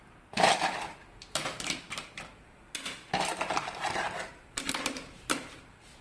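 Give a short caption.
Smooth river stones clattering into plastic flower pots as they are dropped and arranged by hand, in irregular runs of sharp clacks.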